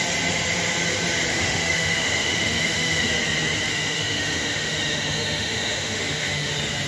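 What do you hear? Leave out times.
Electric multiple unit passenger train running past on the rails: a steady rumble of wheels with a high whine that falls slowly in pitch.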